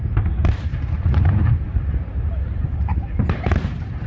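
Aerial firework shells bursting. The loudest bang comes under a second in and a quick run of bangs follows near the end, over a steady low rumble.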